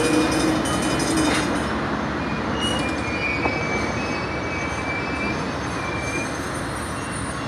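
Stainless-steel passenger cars rolling past on the rails, their wheels rumbling steadily and the sound fading as the last car moves away. High squeals from the wheels come in about two and a half seconds in and last a few seconds.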